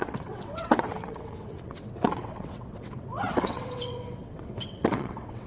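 Tennis rally: a ball struck by rackets back and forth, sharp hits a second or more apart, the last two close together just past four and a half seconds in. A player's drawn-out grunt sounds around three and a half seconds in.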